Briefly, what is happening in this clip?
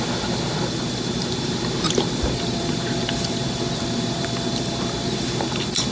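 A person chewing a spoonful of canned beef chili: faint wet mouth sounds over a steady low room hum.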